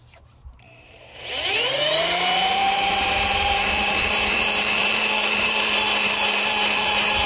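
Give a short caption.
Corded hammer drill with a foam buffing pad.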